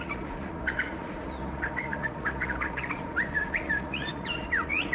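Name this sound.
bulbul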